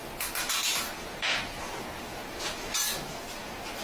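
A metal spoon stirring a mixture in a glass jar, clinking and scraping against the glass in a few irregular strokes.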